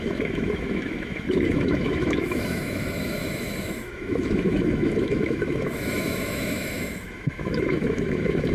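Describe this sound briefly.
Scuba diver breathing through a regulator underwater, breath after breath.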